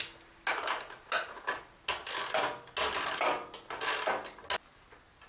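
Ratchet wrench clicking in short strokes on bolts of a Cub Cadet rototiller, with metal tool clatter and a sharp knock near the end.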